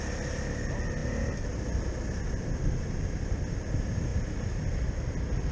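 Honda CRF250L single-cylinder four-stroke trail bike running steadily at riding speed, mixed with a constant rush of wind and tyre noise.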